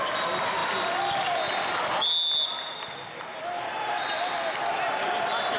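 Volleyball game noise in a large echoing hall: a steady din of many voices and shouted calls, sneakers squeaking and balls being struck on the court. A short, high referee's whistle sounds a little over two seconds in, and the noise dips briefly after it.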